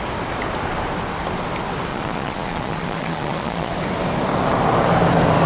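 A car driving past on a wet road: the hiss of wet tyres over an even wash of noise, swelling about five seconds in.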